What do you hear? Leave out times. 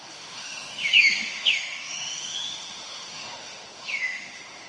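A series of about a dozen short, high-pitched animal calls, each falling sharply in pitch, coming at uneven intervals over a steady outdoor background.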